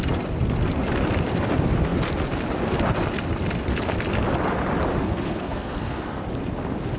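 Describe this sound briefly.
Wind buffeting the microphone while a mountain bike rolls over a gravel road, with a constant crunch and rattle of tyres on loose stones and a clattering bike.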